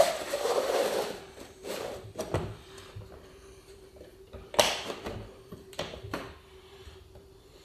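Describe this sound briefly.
Brittle window trim being pushed and pressed into place around a bus window frame by hand.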